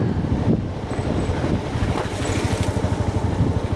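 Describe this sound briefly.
Motorcycle engine running at a steady speed while riding, with a fast even pulsing throughout.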